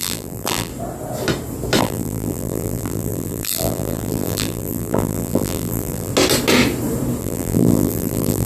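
A metal spoon clinking and scraping against plates while rice is served, with a handful of short sharp clicks spread a second or two apart. The loudest clicks come a little before halfway and a pair about two thirds of the way in.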